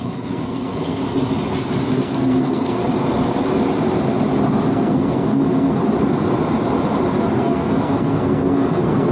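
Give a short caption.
DPKr-2 diesel multiple unit pulling out and passing close by, its running noise and the clack of wheels over rail joints.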